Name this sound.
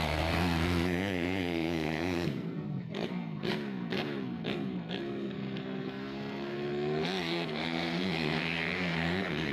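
dirt bike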